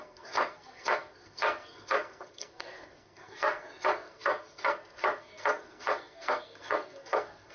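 Kitchen knife slicing a carrot on a wooden cutting board: a regular series of sharp chops, about two a second, with a pause of about a second just before the middle.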